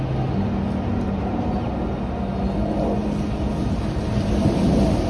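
Outdoor wind rumbling and buffeting the phone's microphone. A steady low hum runs underneath and steps up in pitch about half a second in. The rumble grows louder about four and a half seconds in.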